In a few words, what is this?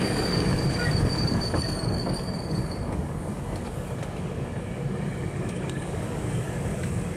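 passenger train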